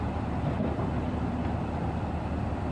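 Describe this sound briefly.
Steady low rumble of an idling heavy vehicle engine.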